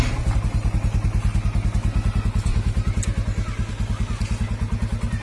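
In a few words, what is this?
motorcycle engine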